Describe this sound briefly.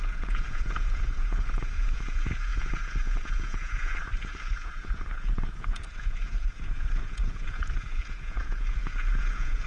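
Mountain bike ridden along a dirt singletrack, heard from a handlebar camera: wind buffeting the microphone over the rumble and rattle of the bike on the rough trail.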